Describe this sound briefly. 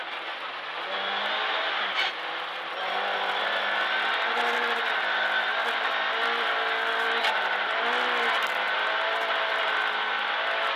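Ford Fiesta R2 rally car's four-cylinder engine, heard from inside the cockpit, running hard at high revs in fourth gear.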